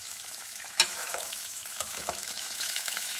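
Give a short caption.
Vegetable strips sizzling in oil in a metal karahi while being stirred with a metal spoon.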